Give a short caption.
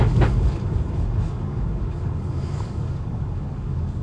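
Inside a car's cabin: a turn signal ticks steadily while the car waits at a light.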